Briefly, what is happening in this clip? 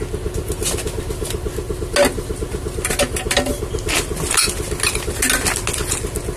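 A dog rummaging in a hole in soil and concrete: scattered scratches, clicks and rustles of dirt.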